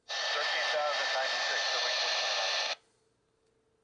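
Icom IC-A20 VHF airband transceiver picking up a brief AM transmission while memory-scanning. Its squelch opens on loud static hiss with a faint voice in it for about two and a half seconds, then cuts off abruptly.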